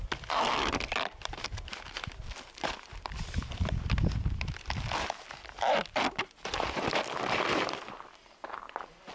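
Duct tape being pulled off the roll in several long rips and pressed onto a cardboard box.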